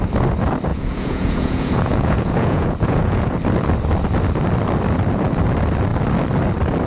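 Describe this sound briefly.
Wind buffeting the microphone of a camera moving along a road, a steady loud rumbling noise with no pauses.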